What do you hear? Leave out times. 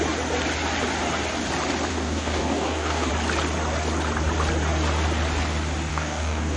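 Seaside ambience: a steady low hum under an even hiss of wind and small waves.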